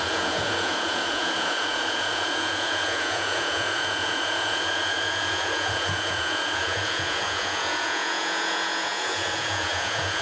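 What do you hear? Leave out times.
Electric stick blender with a chopper attachment switched on abruptly and running steadily at one speed, a constant motor whine as it chops soaked almonds.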